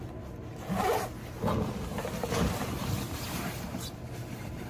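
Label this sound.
zipper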